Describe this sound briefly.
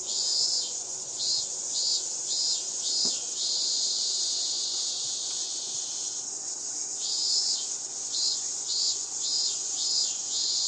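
Insects chirping.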